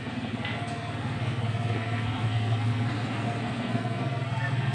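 Steady low drone of an idling engine, getting louder about two seconds in.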